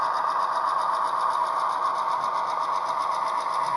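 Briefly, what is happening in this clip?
Model diesel locomotive hauling grain hopper wagons along the track, a steady whirring hum of the running train.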